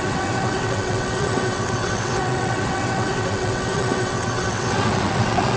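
Parrot Bebop quadcopter flying, its four electric motors and propellers giving a steady buzzing whine made of several held tones over a rushing hum.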